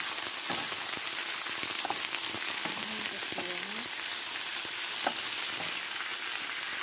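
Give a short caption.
Raw chicken gizzards sizzling in hot oil with onion and garlic in a frying pan, a steady frying hiss, with scattered clicks and scrapes as they are stirred around the pan.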